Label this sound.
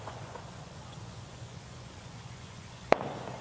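gunshot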